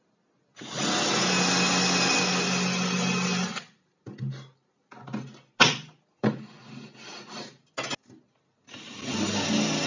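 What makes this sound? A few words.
cordless drill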